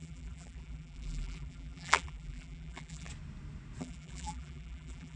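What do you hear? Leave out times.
Shoes pressing down on and crushing pumpkin chunks and seeds, with scattered sharp cracks and squelches.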